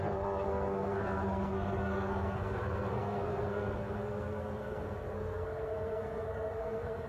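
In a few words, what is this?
race car engine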